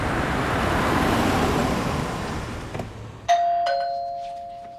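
A car pulls up with a steady rushing noise that fades out about three seconds in. Then a doorbell chimes ding-dong, two falling tones, ringing on and dying away slowly.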